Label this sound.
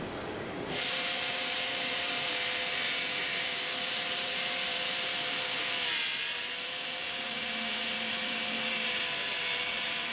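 RC forage harvester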